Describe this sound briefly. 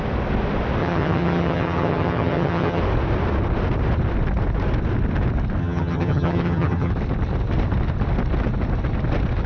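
Steady rush of wind buffeting the microphone of a camera on a track bike's handlebars at racing speed, mixed with the rolling of the bike's tyres on the wooden velodrome track.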